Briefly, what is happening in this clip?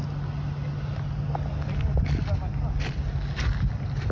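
Wind buffeting the microphone over the faint sound of off-road vehicle engines.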